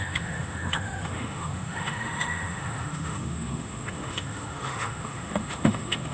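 Close-up eating sounds as food is taken by hand and chewed, a string of small clicks and smacks with one sharp click near the end. Under them, chickens cluck faintly over a steady background hum.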